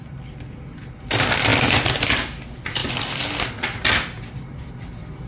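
A tarot deck being shuffled by hand: a rustle of cards for about a second, a softer second shuffle, then a single short tap.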